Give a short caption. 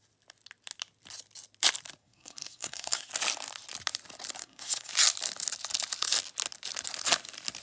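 A foil trading-card pack being torn open and its wrapper crinkled in the hands.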